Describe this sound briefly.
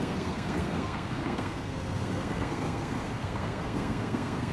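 Street traffic dominated by motor scooters and motorbikes riding past close by, a steady mix of small engines running.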